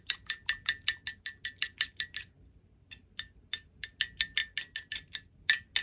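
Metal spoon clinking against a ceramic dish while stirring a thick sauce, quick strokes about six a second. The clinking stops for a moment about two seconds in, then carries on.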